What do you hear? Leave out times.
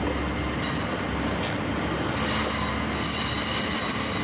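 Great Western Railway Hitachi Intercity Express Train moving through the station.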